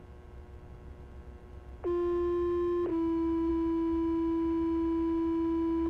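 Two-tone sequential fire-paging tone heard through a scanner radio: a steady tone for about a second, then a slightly lower steady tone for about three seconds, cutting off sharply. Before it there is a faint steady hum and hiss from the open radio channel.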